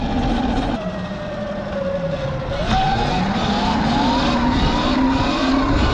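Sur-Ron electric dirt bike's motor whining over road and wind rumble. The pitch drops and the sound eases off about half a second in, as the bike slows, then climbs again about two and a half seconds in as it speeds back up.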